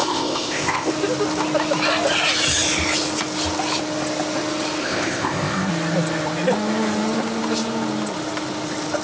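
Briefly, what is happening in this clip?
Vacuum motor running steadily with a whine as it blows couch debris through hoses into a clear helmet.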